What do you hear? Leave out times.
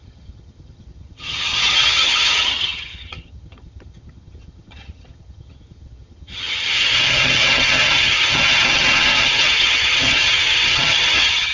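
Cordless jigsaw cutting a board in three runs, the motor whining over a rasping saw stroke.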